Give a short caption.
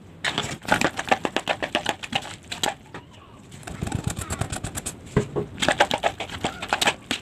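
Metal spoon stirring fried cilor in a plastic tub to coat it with seasoning powder.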